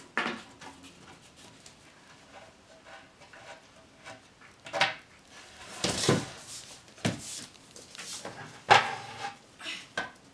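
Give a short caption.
Irregular metallic clinks and knocks of confirmat screws and hex keys against particleboard furniture panels, with short scraping sounds, as flat-pack desk shelves are handled and screwed together.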